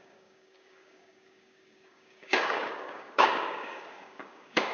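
Tennis ball being hit in a rally on an indoor court: about two and a half seconds of quiet, then three sharp hits of the ball, each ringing on in the hall's echo.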